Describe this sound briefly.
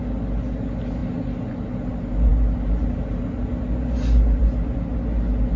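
Steady low hum of background machinery.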